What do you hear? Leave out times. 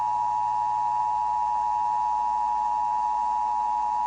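Emergency Broadcast System attention signal: two steady tones sounding together, 853 Hz and 960 Hz, held unbroken and at an even level.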